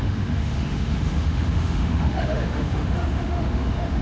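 A steady low rumble of road traffic, with people talking faintly over it partway through.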